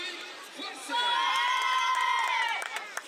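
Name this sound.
crowd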